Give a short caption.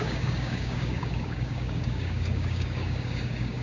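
A boat engine drones steadily at a low pitch with an even throb. A few faint brief rustles come over it.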